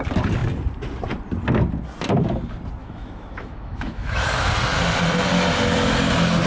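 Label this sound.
reciprocating saw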